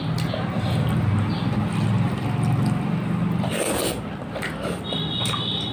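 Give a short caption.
Close-up eating sounds: chewing, smacks and wet squishing as fingers mix rice into chicken curry and lift it to the mouth, with many short scattered clicks.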